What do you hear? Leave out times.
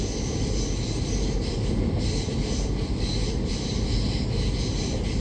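Diesel train running along the rails with a steady rumble of wheels and engine.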